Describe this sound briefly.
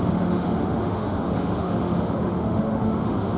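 Red Funnel car ferry Red Falcon's engines running steadily as it comes alongside the berth, a low hum with a steady drone. Wind buffets the microphone.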